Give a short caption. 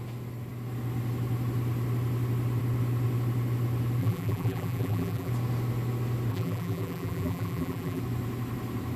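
Steady low machine hum of a paint booth's ventilation fans running, with a few steady tones above it.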